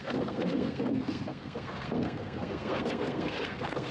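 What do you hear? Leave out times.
Water splashing and sloshing as a swimmer hauls himself back aboard a capsized, swamped plywood sailing skiff, in uneven surges.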